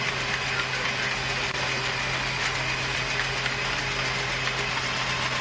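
Steady machinery hum, a constant low drone under a wash of wind noise, unbroken throughout, with no gunfire.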